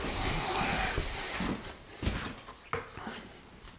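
A few soft footsteps on a wooden floor, with one sharp click about three seconds in.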